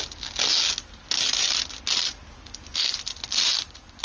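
Masking tape being peeled off brick and a door frame beside a wet silicone bead, coming away in a series of short ripping pulls with brief pauses between them.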